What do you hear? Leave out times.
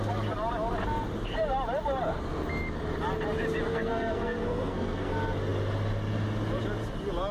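Truck engine running at a steady low hum.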